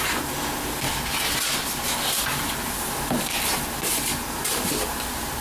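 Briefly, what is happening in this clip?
Handling noise from a sheet of paper being fetched and picked up: scattered soft knocks and rustles over faint room tone.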